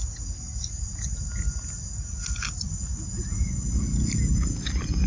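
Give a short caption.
Insects droning steadily at a high pitch, with a few sharp clicks of a macaque biting into a leaf.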